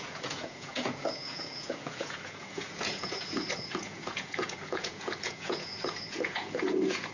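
Newborn border collie puppies suckling from their mother: a quiet, irregular string of small wet clicks and smacks, with a short low puppy sound about six and a half seconds in.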